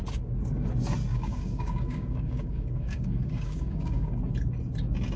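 Car engine idling, a steady low hum heard inside the cabin, with a few faint clicks from a plastic iced-coffee cup being handled.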